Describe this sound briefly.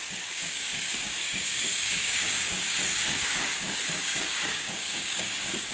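GWR 9400-class pannier tank locomotive 9466 hissing steam steadily as it runs.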